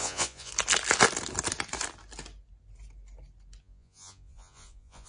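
Foil wrapper of a Pokémon trading card booster pack torn open and crinkled for about two and a half seconds, then much quieter soft slides and taps as the cards are pulled out and flipped through.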